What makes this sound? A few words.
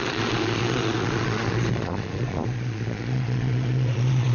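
road traffic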